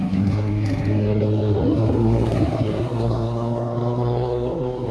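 Road traffic engines: a steady low engine hum that gets louder about a third of a second in, with cars running through the intersection.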